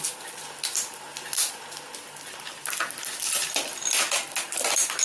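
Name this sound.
duct tape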